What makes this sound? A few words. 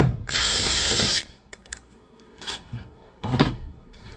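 power driver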